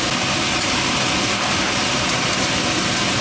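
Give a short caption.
Steady commercial-kitchen noise: a constant hum and hiss of cooking equipment, broken by a few sharp clicks and clinks of utensils.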